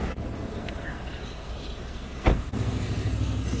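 Low steady rumble of a car engine idling, with one sharp knock about two and a half seconds in.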